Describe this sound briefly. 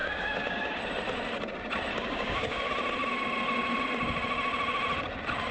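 Arrma Granite 3S BLX RC monster truck's brushless motor and drivetrain whining under way, with tyre and gear noise underneath.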